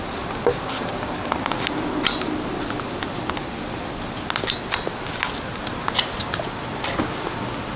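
Scattered small sharp clicks and taps, irregular and a second or more apart, with a cluster of three about four and a half seconds in, over a faint quiet room hum.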